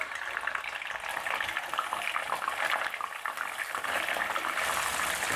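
Small whole fish sizzling and crackling in hot oil in a wok as more fish are added to deep-fry. The crackle grows denser after a second or so.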